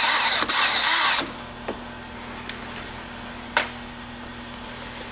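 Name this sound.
cordless drill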